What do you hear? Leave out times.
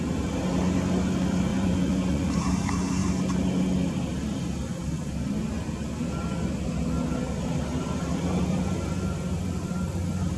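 Hitachi ZW310 wheel loader's diesel engine running and working, revving up in several spells as it loads and drives.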